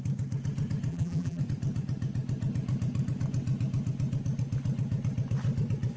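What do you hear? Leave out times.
Suzuki Boulevard M109R's 1783 cc V-twin idling steadily through a home-made exhaust: a loud, even run of low firing pulses with no revving.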